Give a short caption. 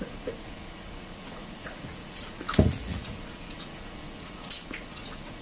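Scattered clinks and taps of utensils, plastic food containers and glassware on a dining table during a meal, over a steady background hum.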